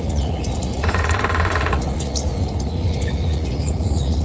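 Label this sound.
woodpecker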